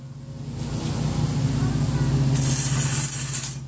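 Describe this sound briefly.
A steady low mechanical hum.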